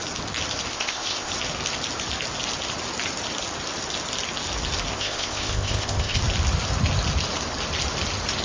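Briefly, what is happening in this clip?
Steady rain falling, with single drops hitting sharply on a surface.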